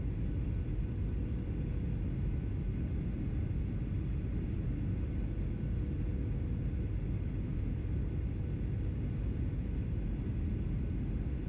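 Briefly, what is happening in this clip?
Steady cabin noise of a Boeing 737 on its landing approach, heard from inside the cabin: an even, loud rumble of engines and airflow, with a faint steady hum running through it.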